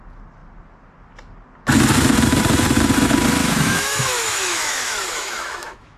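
Small electric chainsaw starting suddenly about two seconds in and cutting through a branch for about four seconds. Its whine sinks in pitch during the second half, and it stops abruptly near the end.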